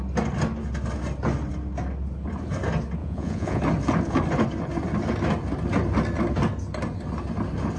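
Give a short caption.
Kobelco SK135SR-3 excavator's diesel engine running steadily while the machine swings and turns on its steel crawler tracks, with frequent irregular metallic clanks from the tracks and undercarriage.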